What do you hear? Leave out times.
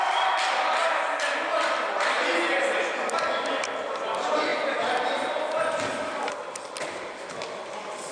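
Indistinct shouts and calls of futsal players echoing in an indoor sports hall, with the thuds of the ball being kicked and striking the hard court.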